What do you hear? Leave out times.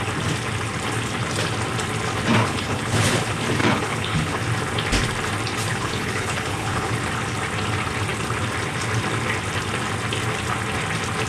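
Chicken, pumpkin and tofu simmering in a coconut-milk sauce in a frying pan, a steady sizzle, with a few short sharp knocks along the way.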